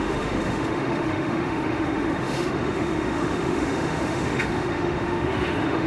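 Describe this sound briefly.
Marcopolo Paradiso 1800 DD double-decker coach's diesel engine running steadily.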